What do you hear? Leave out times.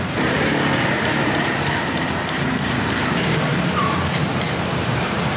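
Quick scraping strokes of a hand-held julienne peeler shredding green papaya and carrot into strands, against steady street traffic noise.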